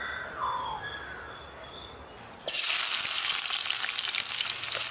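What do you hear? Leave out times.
Sliced onions and curry leaves sizzling in hot oil in an aluminium wok.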